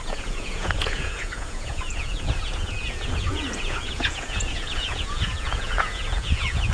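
A flock of penned broiler chickens peeping and chirping non-stop: many short, high, falling peeps overlapping, getting denser about halfway through, over a low rumble.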